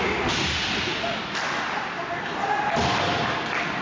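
Ice hockey play: sharp knocks and scrapes of sticks, puck and skate blades on the ice, with three strong strikes about half a second, a second and a half, and three seconds in. Voices call out across the rink.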